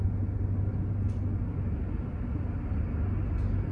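A steady low hum with an even rushing noise beneath it, and a couple of faint clicks.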